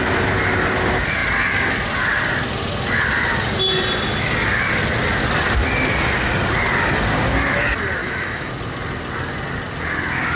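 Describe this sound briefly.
Crows cawing over and over, with a small car's engine running underneath as a Kia hatchback drives up and stops.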